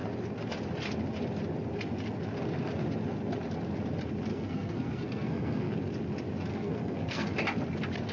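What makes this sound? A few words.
rumble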